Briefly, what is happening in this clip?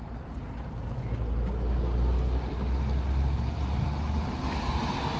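A car driving past on the street.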